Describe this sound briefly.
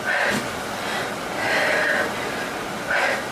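A woman breathing hard from the exertion of push-ups.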